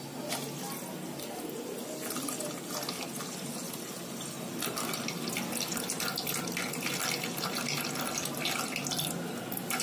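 A thin stream of water poured onto granulated sugar in a nonstick kadai, a soft steady trickle that grows a little louder about halfway through, as just enough water is added to cover the sugar for a sugar syrup.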